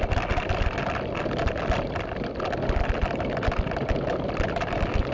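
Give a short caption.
Heavy downpour pelting close to the microphone.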